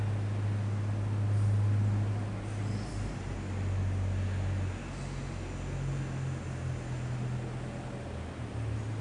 São Sebastião, Portugal - Igreja Matriz
The preaching sound at Igreja Matriz, and the reverberation architecture.
Açores, Portugal, 12 August 2019, 13:07